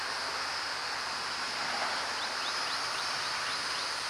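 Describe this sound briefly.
Diesel locomotive engines of an EMD GP59-led freight train running at a distance, a steady low drone over outdoor background noise.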